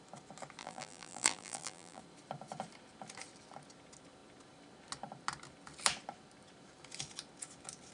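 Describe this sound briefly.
Adhesive tape being handled, peeled and pressed onto the rim of stainless steel bowls: irregular crackles and clicks, with a few sharper snaps.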